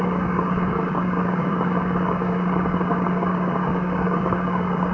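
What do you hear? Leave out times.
Steady machine hum with one constant low tone, unchanging throughout, heard through the water by an underwater camera.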